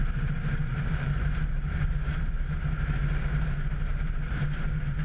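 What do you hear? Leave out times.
Valtra N101 tractor's diesel engine running steadily under load while it pushes a snow plough.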